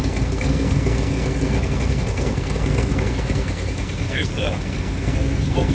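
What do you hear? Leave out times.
Engines of show cars in a slow cruise procession rumbling past, low and steady.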